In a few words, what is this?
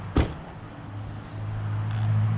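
car door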